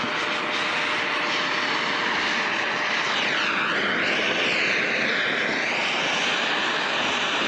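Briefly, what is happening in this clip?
A loud electric motor running with a rushing hiss, its pitch dipping and recovering several times.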